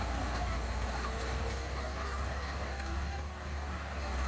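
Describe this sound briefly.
Diesel engines of heavy earthmoving machinery running steadily.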